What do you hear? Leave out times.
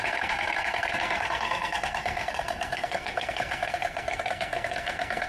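Marabou stork clattering its bill.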